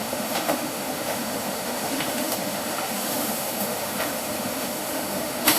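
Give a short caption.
Tomato soup simmering in a saucepan on a gas hob: a steady bubbling hiss. A few sharp clicks cut through it.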